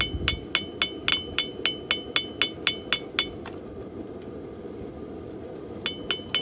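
Hammer blows on hot copper held in tongs on a steel anvil: sharp ringing strikes about four a second, then a pause of nearly three seconds and three more blows near the end. A steady low rush runs underneath.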